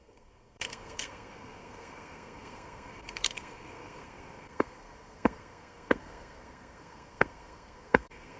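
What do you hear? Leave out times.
A flat stone knocking a wooden stake into the ground.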